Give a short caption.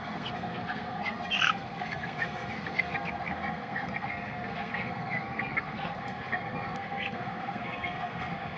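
A flock of broiler chickens about three weeks old peeping and chirping continuously, many short calls overlapping, over a steady hum.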